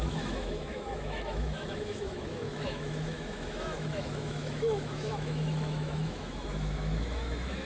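Minibus engine running close by, its low rumble swelling again near the end as the van pulls away, with people's voices around it.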